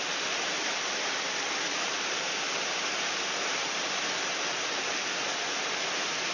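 Water pouring over a small weir into a stream pool: a steady rushing noise.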